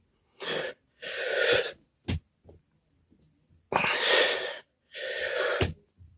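Hard, noisy breathing of a man straining through slow push-ups: two rounds of a pair of loud breaths, each round ending in a short thud.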